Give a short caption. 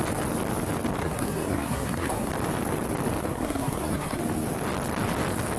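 Small speedboat's engine running at a steady cruising speed, heard from on board with the rush of water and air.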